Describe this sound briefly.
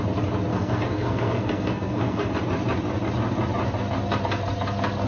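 Electric meat grinder motor running steadily as it grinds pieces of soap.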